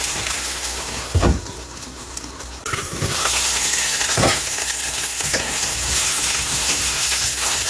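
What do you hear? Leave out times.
A flour pancake sizzling in hot oil in a stainless-steel frying pan.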